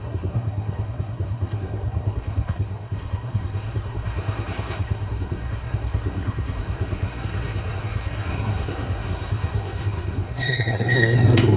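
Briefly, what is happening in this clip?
Step-through motorbike engine idling close by with an even, pulsing beat.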